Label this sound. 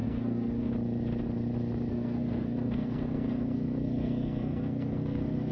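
motorcycle engine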